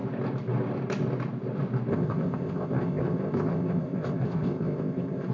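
Rapid barrage of distant aerial firework shells bursting over each other, merging into a continuous booming rumble with sharper cracks standing out every so often.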